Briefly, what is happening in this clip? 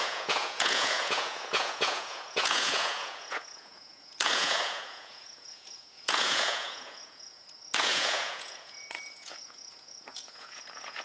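Smith & Wesson 610 revolver firing shot after shot on a pistol-match stage, each report sharp with a short echo.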